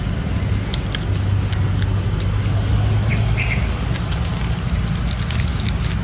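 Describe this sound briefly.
Scattered crackles and clicks of plastic jelly wrappers handled by macaques, over a steady low rumble.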